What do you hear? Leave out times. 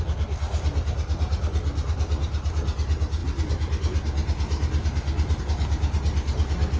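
A diesel engine running steadily at idle.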